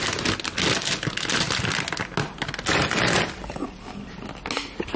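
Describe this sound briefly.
Plastic bag of frozen green beans crinkling and rustling as it is handled.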